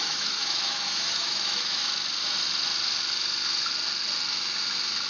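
Suzuki Alto's three-cylinder engine idling steadily while its water pump pushes a stream of flush water out of the open thermostat housing, splashing into the engine bay.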